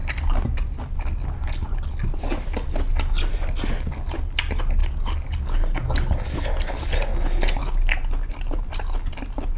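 Close-up eating sounds: chewing and biting into pork curry meat, many short irregular clicks, over a low steady hum.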